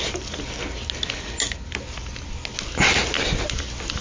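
Hand brace turning an auger bit boring into softwood: a faint crunching of the bit cutting, with many small scattered clicks and one sharper click about one and a half seconds in. A short breathy rush comes about three seconds in.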